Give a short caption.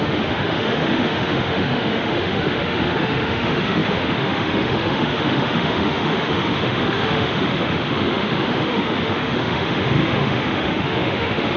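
Muddy, swollen flood river rushing past in a steady, loud torrent of water noise.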